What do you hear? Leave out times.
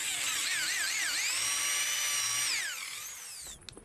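Handheld power drill running as it bores a dowel hole into a clamped block of wood.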